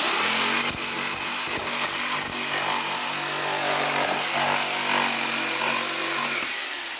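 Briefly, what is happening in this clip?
Corded jigsaw cutting through the plastic lid of an ice chest.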